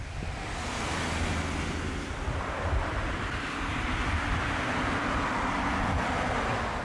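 Boeing 737-800's CFM56 jet engines running: a broad rush of noise that swells about half a second in and eases off near the end. Wind buffets the microphone throughout.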